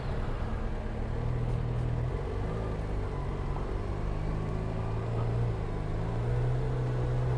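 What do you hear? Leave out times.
Yamaha XJ6 Diversion F motorcycle's inline-four engine running at low revs while riding slowly, its pitch rising and falling a little, with road and wind noise.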